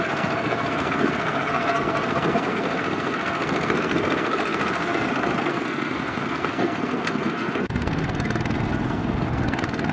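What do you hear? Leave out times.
Two-wheel walking tractors' single-cylinder diesel engines running steadily under load, hauling trailers of rice sacks through deep mud and water.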